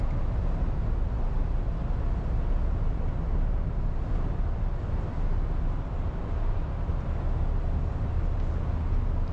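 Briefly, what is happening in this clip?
Inside the cab of a MAN TGX lorry cruising at about 50 mph on a wet motorway: a steady low engine drone with tyre and road noise.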